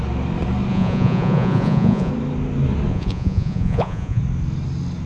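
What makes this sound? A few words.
engine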